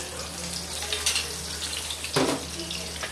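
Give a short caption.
Two whole tilapia frying in oil in a wok, a steady sizzle thick with fine crackles.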